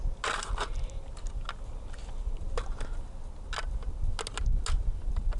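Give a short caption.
Sharp metallic clicks and rattles of an AR-15 rifle being handled to clear a round that failed to fire.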